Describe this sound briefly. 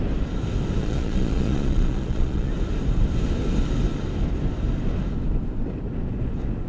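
Wind buffeting the camera's microphone in paragliding flight: a loud, steady low rumble of rushing air.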